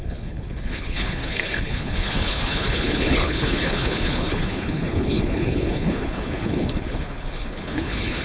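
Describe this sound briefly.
Wind rushing over the camera microphone in flight under a tandem paraglider, a steady low rush that swells and eases.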